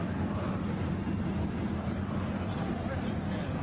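Loud, continuous noise of a football stadium crowd heard from within the stands, with a heavy low rumble underneath.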